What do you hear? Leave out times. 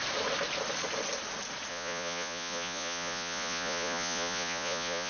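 Steady rain falling and spattering on a wet paved surface, an even hiss without breaks.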